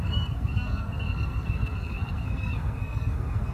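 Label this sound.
bird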